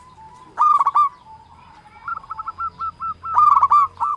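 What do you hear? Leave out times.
Zebra dove (perkutut) cooing.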